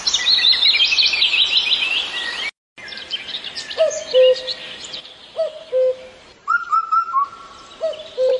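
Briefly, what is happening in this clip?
Mixed wild birdsong: fast high trills and chirps alternating with series of short, lower whistled notes.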